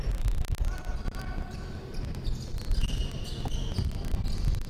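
Live basketball play on a hardwood court: the ball bouncing as it is dribbled, with short high sneaker squeaks and players' footfalls, and distant voices in the gym.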